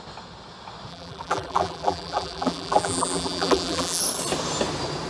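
Regio passenger train approaching and passing close by, getting louder, its wheels clacking over the rail joints in a quick, even rhythm from about one and a half seconds in, with brief high-pitched wheel squeals near the middle.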